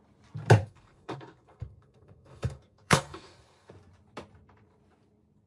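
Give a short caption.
Pneumatic trim nailer shooting nails through pine face trim into closet shelving.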